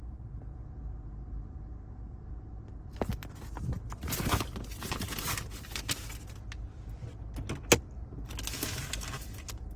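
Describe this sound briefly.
Stiff paper crinkling as a new car's window sticker is handled and folded.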